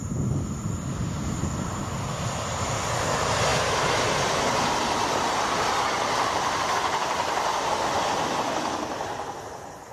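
PKP InterCity passenger train passing the platform: an even rush of wheels on rail that builds over the first few seconds, holds, then fades away as the train leaves.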